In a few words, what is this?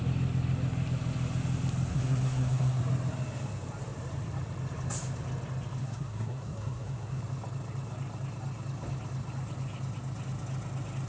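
dump truck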